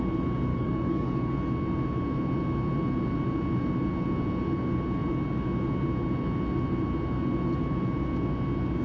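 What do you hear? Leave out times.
Cabin noise of a Boeing 737 MAX 8 climbing out, heard inside the cabin: the steady drone of its CFM LEAP-1B engines at climb power, with a steady high whine over a deep rumble.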